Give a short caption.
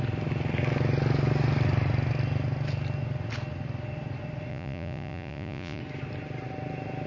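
Small motorcycle engines running as motorbikes pass along a narrow road.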